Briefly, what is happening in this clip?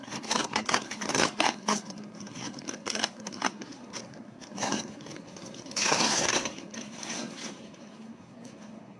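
Plastic bag and plastic wrap crinkling, rustling and tearing as they are pulled and peeled off a freshly cured micarta slab, with a few louder knocks as the slab is handled. A faint steady hum runs underneath.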